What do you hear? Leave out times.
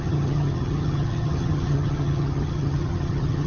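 A steady low electrical-sounding hum, with a few faint light ticks over it.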